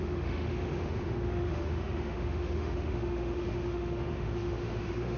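Steady indoor room hum: even ventilation noise with a low rumble and one constant humming tone, with no other events.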